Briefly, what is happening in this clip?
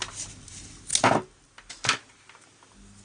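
Hand handling of electrical tape being wrapped around a cable: small clicks and rustles.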